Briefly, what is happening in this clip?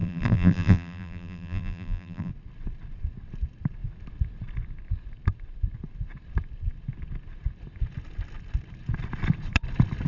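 Trek Fuel EX full-suspension mountain bike rolling fast on a dirt trail: wind rushing over the microphone and a low rumble of knobby tyres on dirt, broken by sharp clicks and rattles of the bike over bumps.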